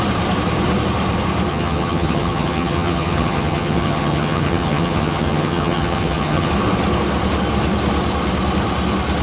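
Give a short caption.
Band sawmill running, its blade ripping lengthwise through a teak log: a loud, steady machine noise that holds even throughout.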